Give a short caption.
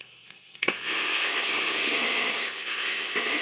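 Scattered small clicks as a lighter is worked at the nozzle of a homemade hydrogen generator's burner.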